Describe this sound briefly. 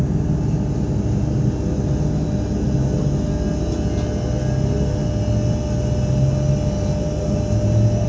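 Z 2N (Z 20500-series) electric multiple unit running, its traction equipment humming in tones that climb in steps as the train gathers speed, over a steady rumble.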